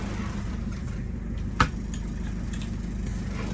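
Steady low hum of an idling engine, with one sharp knock about one and a half seconds in.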